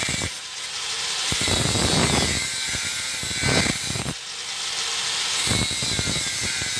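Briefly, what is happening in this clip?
Angle grinder fitted with a 125 mm, 0.8 mm thin type 42 cut-off wheel, cutting through metal.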